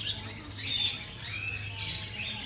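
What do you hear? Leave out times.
Many small birds chirping and calling together in dense, overlapping chirps.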